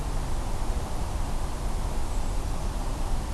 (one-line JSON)
{"title": "Port Meadow, Oxford, UK - Quiet birds and flies and loud trais and planes on Port Meadow", "date": "2015-07-23 19:00:00", "description": "This is the sound in a quiet corner of Port Meadow; one of the many places in Oxford which is extremely rural and where county life meets city life. Horses and cattle graze on the meadow; folk enjoy swimming and boating on the Thames; many people enjoy walking on the green; and large trains pass on the rail line directly next to it. In this recording I was trying to capture something of the ambience of this place; a very simple recording made with EDIROL R-09 in the grass underneath a tree.", "latitude": "51.77", "longitude": "-1.28", "altitude": "59", "timezone": "Europe/London"}